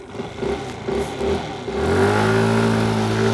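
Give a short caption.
Geely 50cc moped engine speeding up.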